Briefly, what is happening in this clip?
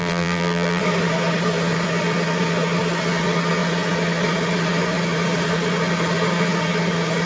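Steady low machine hum over a faint hiss.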